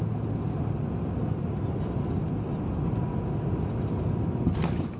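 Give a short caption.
Steady cabin rumble of an Airbus A350 coming in to land: airflow over the wing and its Rolls-Royce Trent XWB engines, with a faint steady whine.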